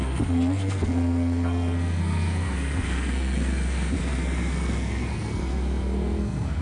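Road traffic passing close by: trucks and a motorcycle driving past, with a heavy, steady low engine rumble.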